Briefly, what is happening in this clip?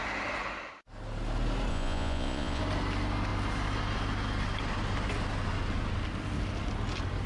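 Steady road and wind noise while riding a bicycle, a low rumble under a broad hiss.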